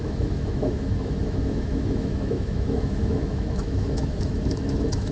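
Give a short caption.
Steady low rumble of background noise, even in level throughout, with a few faint light clicks now and then.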